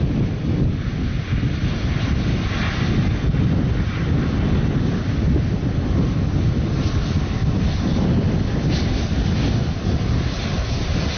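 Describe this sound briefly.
Airbus A330 MRTT's two Rolls-Royce Trent 700 turbofans running as the jet taxis on the ground, a steady low rumble.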